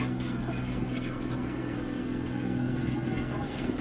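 Parked delivery truck's engine idling, a steady, even hum with no change in speed.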